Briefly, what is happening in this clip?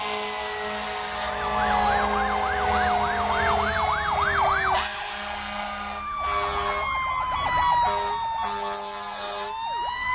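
Several fire trucks' sirens sounding together as the trucks drive slowly past: overlapping slow wails rising and falling, with stretches of fast yelping.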